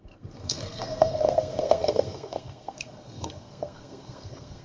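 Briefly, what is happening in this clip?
Chilsung Cider lemon-lime soda poured from a can into a glass.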